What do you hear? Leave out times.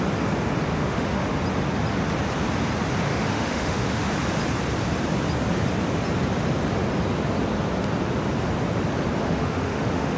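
Strong sea waves breaking on the shore, a steady wash of surf, with wind on the microphone adding a low rumble.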